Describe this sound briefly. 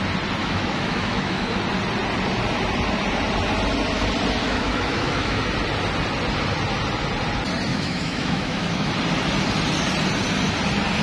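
Buses and other road traffic driving past, a steady rumble of engines and tyres.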